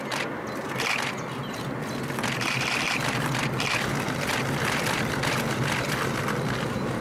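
Steam locomotive 434.2186 working a freight train at a distance, its exhaust coming through as an uneven series of soft chuffs, busiest in the middle, over a steady low rumble.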